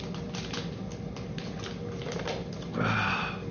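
Thin plastic water bottle crinkling and crackling as it is drunk from and handled: a run of small sharp clicks. About three seconds in comes a short, louder burst of voice.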